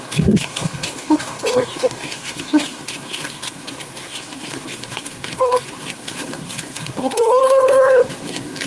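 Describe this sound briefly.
Brown hens pecking grain from a hand, making a patter of light pecking clicks.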